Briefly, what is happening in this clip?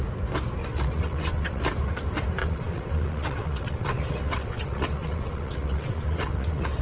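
Chopsticks clicking and scraping against disposable bowls and quiet chewing while eating rice: scattered small ticks, irregular and frequent, over a steady low hum.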